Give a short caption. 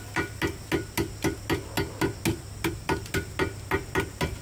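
Plastic pot moulds being worked loose from freshly cast cement-and-stone flower pots.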